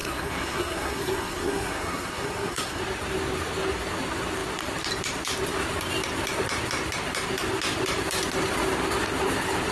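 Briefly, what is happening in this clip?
Small hammer tapping and chipping lumps of black roasted multani mitti (Fuller's earth clay): clusters of quick, light knocks and cracks with short pauses between them. A steady low hum runs underneath.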